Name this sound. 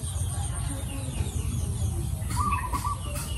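chicken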